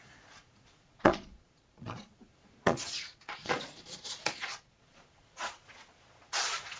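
Handling noises of gear on a wooden table: a sharp knock about a second in, the loudest sound, then scattered taps, scrapes and rustling, with a short scraping shuffle near the end as someone gets up and moves away from the table.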